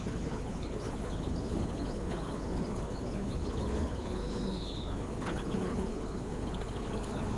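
Bees buzzing around flowers, a steady low hum.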